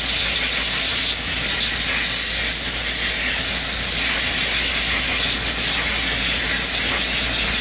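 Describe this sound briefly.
Steady machine hum with a few held tones.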